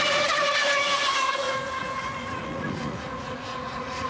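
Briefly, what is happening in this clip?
Engines of radio-controlled model racing boats running at speed, several at once.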